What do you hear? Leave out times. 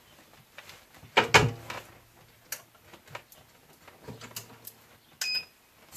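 Clamshell heat press being lowered and clamped shut onto an umbrella.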